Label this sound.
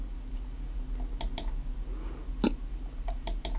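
computer clicks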